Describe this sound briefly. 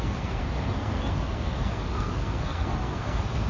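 Outdoor park ambience: a steady low rumble with a few faint, scattered bird chirps.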